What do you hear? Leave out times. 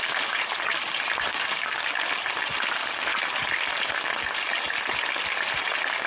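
Food frying in hot oil in a wok: a loud, dense sizzle full of crackling pops.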